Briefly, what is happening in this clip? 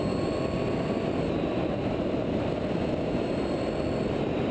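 Triumph Tiger 800 XCa's three-cylinder engine running steadily.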